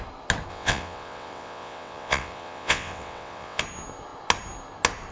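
Hammer blows on metal, about nine sharp strikes at uneven intervals, some with a brief metallic ring: knocking at a seized part on an MZ 150 motorcycle engine to force it off.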